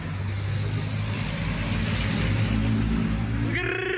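Motor vehicle engine running close by with a steady low hum, the road noise swelling and fading as it passes.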